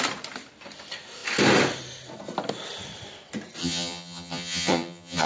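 Rubbing and scraping handling noises as the washing machine's plastic hoses and wiring are pushed about, coming in a few short bursts, the loudest about one and a half seconds in.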